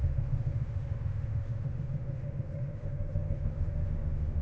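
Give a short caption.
Low, uneven rumble of wind buffeting a handheld camera's microphone outdoors, with a faint steady hum underneath.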